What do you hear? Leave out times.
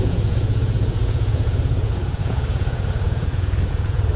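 Motorcycle engine running steadily under way, a loud, even low rumble with road and wind noise.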